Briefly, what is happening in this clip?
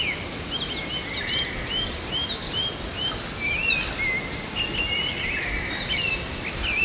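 Songbirds chirping and calling throughout in many short rising and falling notes, over a faint steady background noise.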